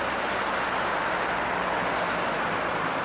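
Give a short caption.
Steady rushing wind ahead of a storm front.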